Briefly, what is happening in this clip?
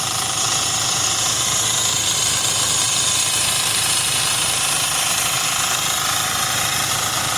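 Portable rice thresher driven by a small red single-cylinder engine, running steadily at full speed while rice stalks are fed into its drum and straw is thrown out.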